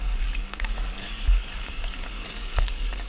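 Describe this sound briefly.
Enduro dirt bike on a muddy forest trail heard from an on-bike camera: a low rumble with many sharp knocks and clatters as the bike bumps and scrapes through roots and branches.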